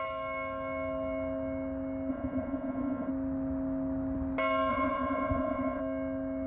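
Church bell tolling slowly: two strikes about four seconds apart, the first just under half a second in, each ringing on with a long, steady hum.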